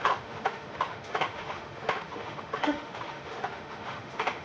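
Typing on a computer keyboard: irregular key clicks, two or three a second.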